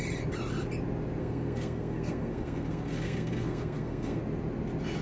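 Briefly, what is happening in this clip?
Class 170 Turbostar diesel multiple unit running, a steady low rumble and hum from the engine and wheels heard inside the gangway between carriages.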